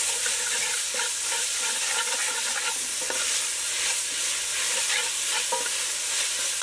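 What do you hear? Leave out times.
Chopped aromatics sizzling in oil in a metal pot while a metal ladle stirs them, with a steady hiss and scattered clinks and scrapes of the ladle against the pot.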